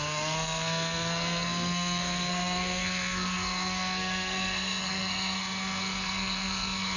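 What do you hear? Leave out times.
Small nitro engine of a Robbe Moskito Basic RC helicopter running, on its first run after five years unused and not yet re-tuned.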